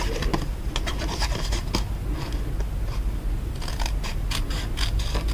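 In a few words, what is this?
scissors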